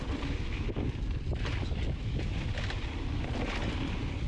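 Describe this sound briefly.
Wind buffeting the microphone of a mountain bike on a fast descent, over the hiss of tyres on a dirt trail and frequent rattles and knocks from the bike going over bumps.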